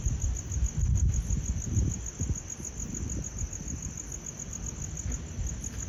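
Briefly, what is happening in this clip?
Crickets trilling steadily at a high pitch, a fast even pulse that never stops.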